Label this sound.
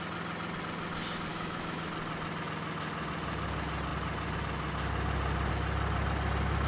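truck engine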